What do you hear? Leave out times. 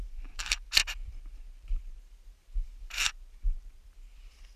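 Irregular sharp clicks and knocks, about a dozen, of boots, hands and gear striking rock while scrambling up a boulder ridge, over a low rumble.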